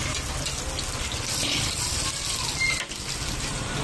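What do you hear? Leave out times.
Minced-meat patties and egg sizzling in oil on a large flat iron griddle over a gas burner, with a metal spatula scraping and tapping on the griddle a few times.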